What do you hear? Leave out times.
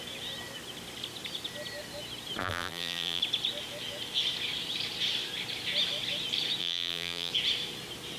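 Several wild birds chirping and trilling, with short rattling runs and a couple of quick falling whistles, over a faint steady low hum.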